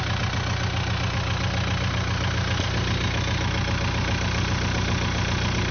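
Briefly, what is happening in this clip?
Kubota M7040 tractor's four-cylinder diesel engine idling steadily.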